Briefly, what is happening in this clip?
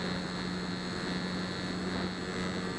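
Onboard sound of a Flite Test Nutball foam RC plane in flight: its electric motor and propeller running steadily, a low drone with a high whine over it, with rushing air noise.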